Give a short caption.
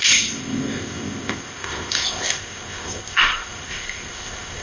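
A handful of sharp clicks and light taps from a DeWalt 18V XR battery's cell pack and plastic cell holder being handled.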